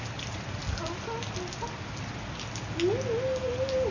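Steady rain falling on a wet tiled rooftop, with scattered sharp drops hitting close by. About three seconds in, a brief wavering tone joins for about a second and a half.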